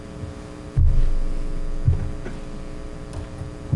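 Steady mains hum in the microphone sound system, broken by a loud low thump about a second in, a smaller one around two seconds and another near the end.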